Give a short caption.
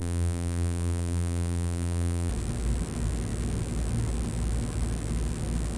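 Steady background noise with a low rumble and a constant high-pitched whine, with no distinct events.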